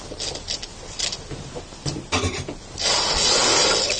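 Pleated fabric being handled and dragged across a cutting mat: a few faint ticks and rustles, then a steady rustling swish over about the last second and a half.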